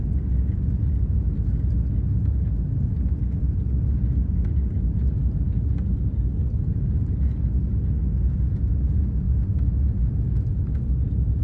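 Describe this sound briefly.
Steady low rumble inside the cabin of an Airbus A380 rolling along the ground after landing, engine and rolling noise heard from a window seat over the wing.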